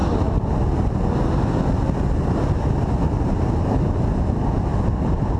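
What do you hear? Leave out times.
Porsche Boxster GTS engine revving up through the gears in a series of rising pulls, each ending in a short drop as the gear changes.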